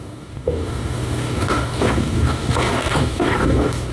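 Wooden spoon stirring tomato pulp, onions and black olives in a frying pan, with soft scrapes and a few light taps on the pan over a faint sizzle. It starts about half a second in.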